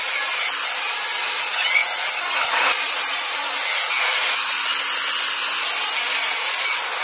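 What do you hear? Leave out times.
Steel knife blank ground against a motor-driven grinding wheel: a steady hissing grind of metal on abrasive, broken briefly a few times as the blank is lifted and set back.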